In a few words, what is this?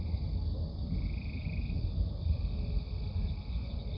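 frog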